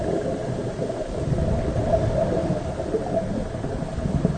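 Underwater ambient noise heard from below the surface: a muffled, steady low rumble and hiss with a faint steady hum.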